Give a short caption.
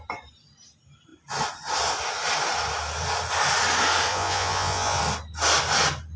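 Aerosol cleaner sprayed through a straw nozzle onto a disc brake pad.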